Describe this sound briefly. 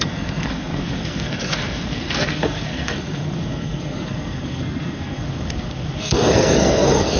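Camp stove burner running under a pan of simmering food, with a few light clinks.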